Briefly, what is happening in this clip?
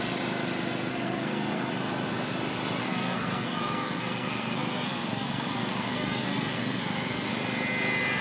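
Parkzone T-28 Trojan RC plane's electric motor and propeller whining faintly in flight.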